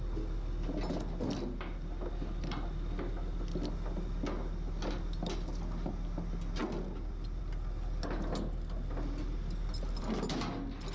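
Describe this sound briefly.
Steel tie-down chains and a ratchet chain binder being worked by hand.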